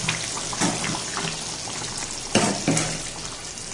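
Thick curry gravy bubbling and popping at a simmer in a nonstick pan, with a few soft knocks, one near the start and two more close together past the middle.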